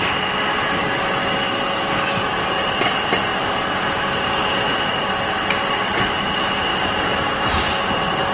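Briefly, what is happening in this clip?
Steady din of meat-packaging line machinery running, with a few steady whining tones and occasional light clicks and knocks.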